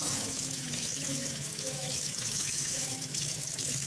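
Kitchen faucet running steadily into a stainless steel sink, the stream splashing over a crab held under it and onto shells in the basin.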